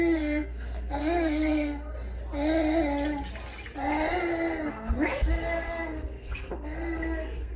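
A young child in the background makes repeated short whining cries, each about a second long and coming about once a second, with one rising cry about halfway through.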